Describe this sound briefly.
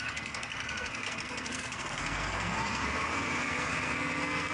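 Wheel loader's diesel engine heard from inside the cab, working under load.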